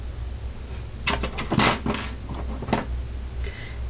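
Handling noise: a brief run of rustles and clicks, with one sharp click about two seconds in and a smaller one about a second later, over a steady low hum.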